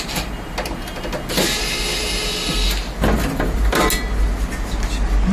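Steel case of a CCTV DVR recorder being handled, its top cover scraping as it is slid back and lifted off. Several knocks, with the loudest, a sharp metal clank, about four seconds in.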